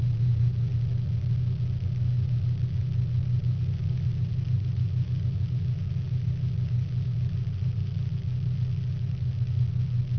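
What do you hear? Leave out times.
Alpine A310 engine heard from inside the cabin, droning steadily at even, moderate revs with no revving up or down, along with a low road rumble.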